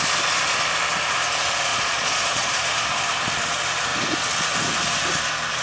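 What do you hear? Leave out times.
New Holland farm tractor's engine running steadily as it pulls a Feraboli round baler working through rice straw, engine and baler machinery blending into one even machine sound.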